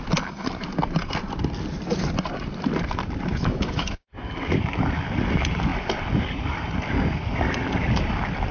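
Wind buffeting an action camera's microphone over the crunch and rattle of a mountain bike rolling on gravel, with frequent small clicks and knocks from the bike. The sound drops out briefly about halfway through.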